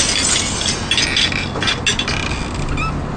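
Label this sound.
objects handled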